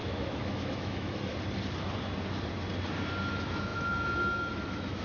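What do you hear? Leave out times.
Freight train rolling past: steady rumble of the cars and the hum of mid-train diesel locomotives.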